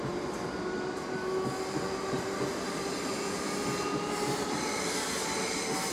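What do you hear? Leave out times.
South Western Railway electric multiple unit pulling away and accelerating, its traction motors whining in several tones that rise slowly, with a high squeal from the wheels on the rails and a few clicks over the rail joints.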